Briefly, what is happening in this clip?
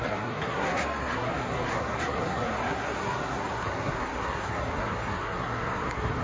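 Steady outdoor background noise with a low rumble and a few faint ticks.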